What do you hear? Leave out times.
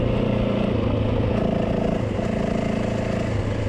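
Yamaha 450 dirt bike's single-cylinder four-stroke engine running while riding along a dirt trail.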